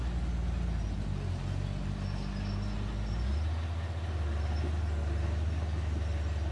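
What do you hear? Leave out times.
Engine of small earthmoving machinery running loud, its speed rising and falling again and again as the machine works.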